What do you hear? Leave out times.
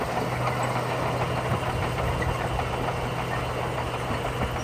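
Komatsu crawler bulldozer's diesel engine running steadily under load as the blade pushes gravel, a constant low hum with a rattling clatter over it.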